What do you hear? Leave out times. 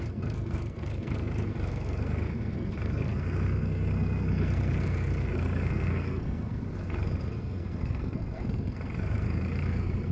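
Farm tractor's diesel engine running steadily under a driver's hands while it is driven across a field, heard close up from the seat, its pitch and level shifting a little a few times.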